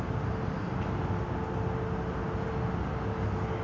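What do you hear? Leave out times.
MTR M-Train electric multiple unit standing at the platform: a steady rumble of its onboard equipment and the station air, with a constant mid-pitched hum.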